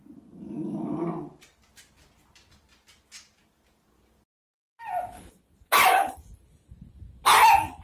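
Small dog growling low for about a second and a half at its own reflection in a mirror. After a short pause come four sharp, high barks in quick succession.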